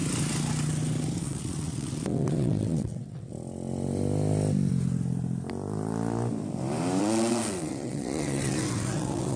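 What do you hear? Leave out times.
Dirt bike engines running and revving as bikes ride past.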